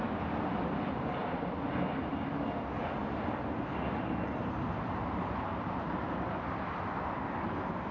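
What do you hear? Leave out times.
Jet airliner engines running, a steady, even rush of noise that holds at one level throughout.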